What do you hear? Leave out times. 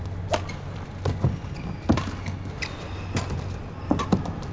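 Badminton rally.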